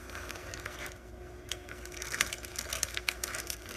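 Thin plastic zip-top bag and printer paper crinkling and rustling as the paper is slid into the bag. It begins as sparse small crackles and grows to a busy run about halfway through.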